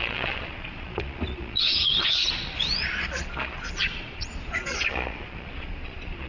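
Baby long-tailed macaque screaming in high-pitched squeals of distress while an adult grabs it by the tail and pins it down. The loudest burst comes about two seconds in, followed by a few rising, arching shrieks over the next three seconds.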